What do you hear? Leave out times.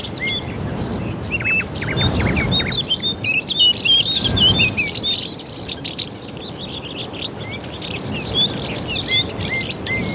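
Small songbirds chirping and singing, many short high calls that come and go, over a faint steady background hiss.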